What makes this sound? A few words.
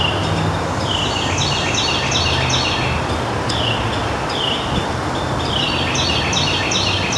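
bird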